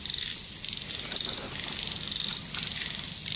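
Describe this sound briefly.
Night chorus of frogs and insects: a steady high-pitched trilling with many short, sharp clicks or calls scattered through it.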